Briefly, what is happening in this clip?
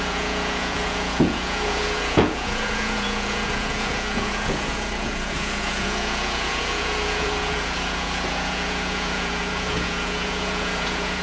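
Small engine running with a steady drone, powering the pump-out of a flooded basement.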